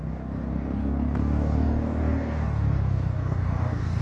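Honda Forza 300 scooter's single-cylinder engine running through an aftermarket exhaust freshly repacked with glass wool, giving a soft, even note. It swells over the first second as the scooter picks up a little speed, then holds steady at a gentle cruise.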